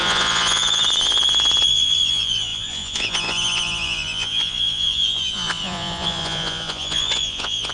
United States Minor Outlying Islands - Laysan albatross dancing ...
Laysan albatross dancing ... Sand Island ... Midway Atoll ... open lavalier on mini tripod ...